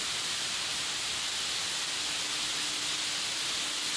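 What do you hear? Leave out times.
Rows of rolling drums (tumbling barrels) for polishing acetate eyeglass frames running together: a steady, even rushing noise, with a faint motor hum coming and going.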